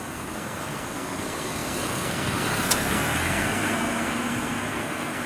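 A road vehicle passing, its noise building to its loudest around the middle and then fading, over a steady background hiss. A single sharp click comes about two and a half seconds in.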